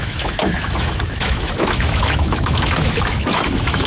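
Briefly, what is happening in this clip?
Water splashing and slapping against the hull of a wooden cedar-strip canoe beating into the wind through choppy water.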